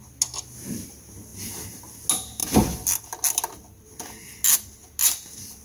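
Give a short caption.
Hand ratchet clicking while 10 mm bolts are undone.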